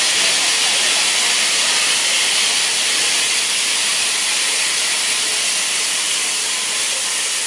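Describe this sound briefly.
Bulleid Battle of Britain class steam locomotive hissing steadily with escaping steam as it and its coaches move slowly past.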